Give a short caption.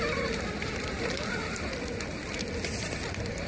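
Small RC crawler truck creeping over forest litter: scattered light crackles and ticks from twigs and needles under its tyres, over a steady background hiss.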